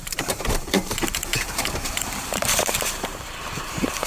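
Clicks, knocks and rustling of a handheld camera being handled while someone gets out of a car, with one loud thump about half a second in.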